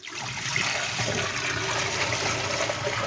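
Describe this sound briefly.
A bucket of water poured in a steady stream into a stainless-steel kitchen sink, splashing on the steel and swirling into the drain, which takes it freely.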